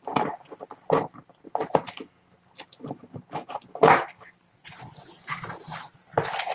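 Small cardboard shipping box handled and opened by hand: scattered crinkles, scrapes and taps of cardboard, with one sharp, louder crack about three and a half seconds in.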